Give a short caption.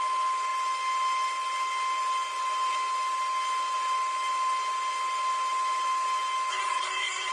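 Steady high-pitched whine of a running power tool or shop machine.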